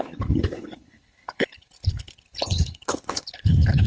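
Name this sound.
footsteps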